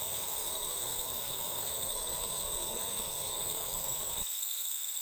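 Crickets trilling steadily, with a low, even background noise underneath that cuts off abruptly about four seconds in. The trilling then fades out near the end.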